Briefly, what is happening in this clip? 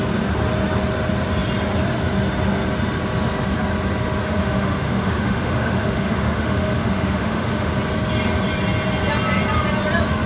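Steady low rumble with a constant hum from the kitchen's stoves and equipment, with occasional faint clinks.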